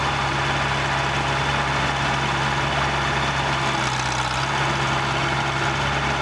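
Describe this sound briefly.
Crawler excavator's diesel engine running steadily as it works, its pitch shifting a little as it loads sand.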